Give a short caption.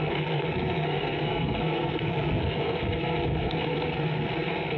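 Scorpion trike's engine running while the trike drives along a road.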